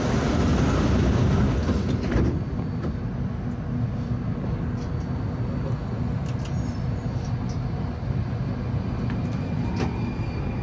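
Alstom C830 Circle Line metro train heard from inside the car as it sets off from a station: a steady low rumble and hum, loudest at first, with a thud about two seconds in. Faint thin motor tones sound over the rumble as the train moves off.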